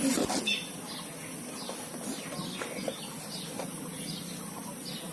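Small birds chirping again and again, short quick notes over a steady high hiss. A single sharp knock stands out less than half a second in.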